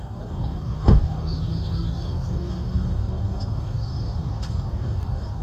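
Wind rumbling on the microphone, with a single thump about half a second in. A bird gives a quick run of short, high chirps just after.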